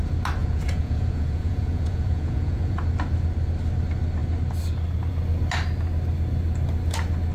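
A metal axle plate being pried with a plastic lever and wiggled loose on a motorcycle swing arm: a handful of short sharp clicks and taps, the loudest about five and a half seconds in, over a steady low hum.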